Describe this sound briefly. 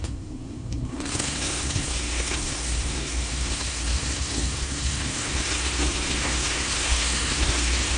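Diced potatoes going into hot oil in a pan and sizzling steadily.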